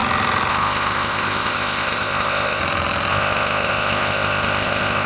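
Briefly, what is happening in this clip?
Bohm HB14 twin-cylinder Stirling model engine running steadily: an even, fast mechanical clatter from its linkages and ball-bearing pivots.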